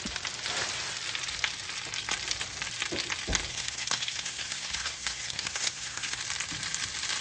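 Fresh spinach sizzling and crackling steadily in a stainless steel frying pan coated with cooking spray, wilting in the heat. A few dull knocks stand out, and near the end the leaves are stirred in the pan.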